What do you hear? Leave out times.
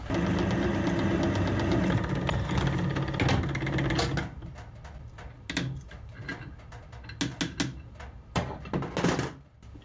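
Workshop sounds.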